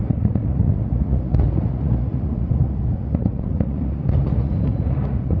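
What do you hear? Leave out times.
Fireworks display heard from a distance: a continuous rolling rumble of many overlapping bangs and crackles.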